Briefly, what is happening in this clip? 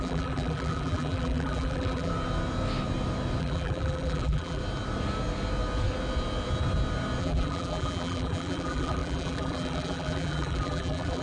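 London Underground Northern line 1995-stock train braking into the platform.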